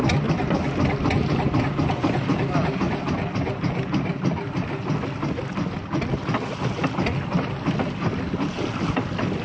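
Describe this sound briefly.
Small boat at sea: a steady low drone with water splashing against the hull and wind buffeting the microphone.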